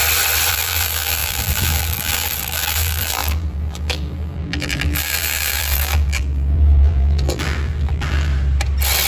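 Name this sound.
cordless ratchet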